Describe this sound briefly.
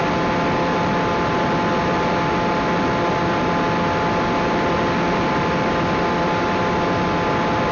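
Flying wing's electric motor and propeller, recorded by the onboard camera, whining at an even pitch at constant throttle over steady wind rush.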